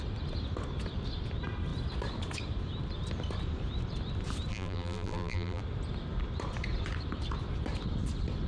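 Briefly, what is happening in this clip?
Tennis ball being struck and bouncing.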